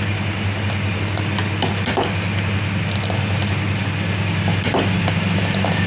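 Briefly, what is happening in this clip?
A plastic spoon stirring milk in a steel pot, scraping and knocking against the pot's side now and then, over a steady low hum.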